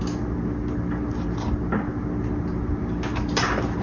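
Handling noise from a new knobby motocross tire being turned by hand: light rubs and clicks of the rubber, growing into rubbing near the end, then a single loud thump as the tire is set down on a wooden table.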